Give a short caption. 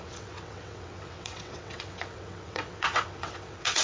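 A thin metal pry tool working along the seam of an iPod classic's metal case, making irregular sharp clicks as the case's retaining clips are pried loose.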